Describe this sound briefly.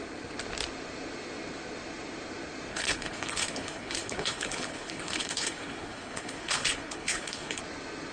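Plastic food packet crinkling and crackling as it is handled, in bursts of sharp crackles over a steady background hum.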